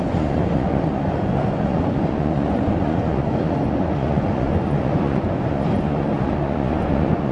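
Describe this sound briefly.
Chicago Transit Authority 'L' rapid-transit train running on the steel elevated structure: a loud, steady noise of wheels on the rails.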